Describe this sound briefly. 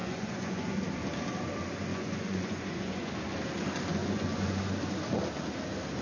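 Light rain falling steadily on a concrete rooftop, an even hiss of drops.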